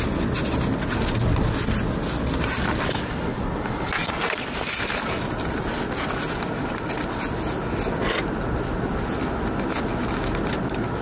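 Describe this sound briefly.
A car driving at low speed, heard from inside the cabin through a dash cam: a steady low rumble of engine and tyres.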